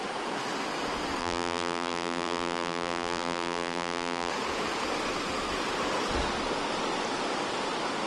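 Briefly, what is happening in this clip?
Upper Sacramento River, running high after rain, rushing over rocks in a fast whitewater riffle.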